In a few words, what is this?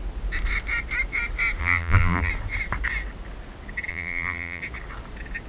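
duck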